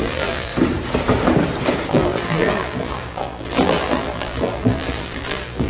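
Unpacking a cardboard box: irregular rustling, scraping and knocking of cardboard and foam packing inserts as they are pulled out and handled.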